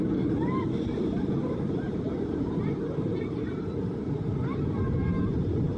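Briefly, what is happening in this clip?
Steady low rumble of a steel roller coaster car running along its track, with faint voices.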